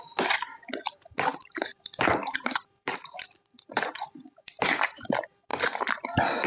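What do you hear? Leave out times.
A person eating set red gelatin from a plastic bowl with a spoon, close to the microphone. A dense, irregular run of wet slurps, smacks and chewing.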